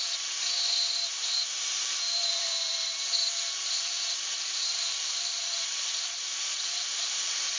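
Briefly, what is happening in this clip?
Electric angle grinder with a thin cutting disc running and cutting into a plastic sheet: a continuous high whine over a hiss of cutting, the pitch dipping now and then under load.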